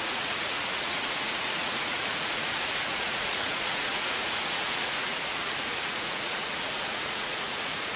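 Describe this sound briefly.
Waterfall rushing steadily.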